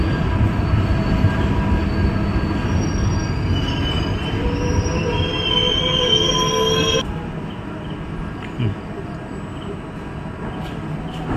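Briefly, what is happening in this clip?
Indian Railways passenger coaches rolling slowly past along a platform with a steady low rumble.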